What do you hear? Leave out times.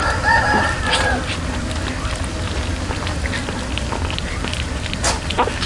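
Kittens eating from a metal tray: small clicks and smacks of food and teeth.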